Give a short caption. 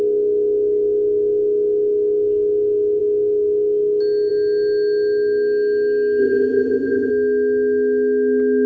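Steady meditation drone of sustained pure tones layered around 417 Hz, the Solfeggio frequency.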